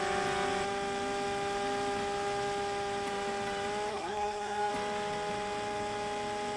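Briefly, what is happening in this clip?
Electric motor and propeller of a Bixler 3 RC plane in flight, heard from a camera under the wing.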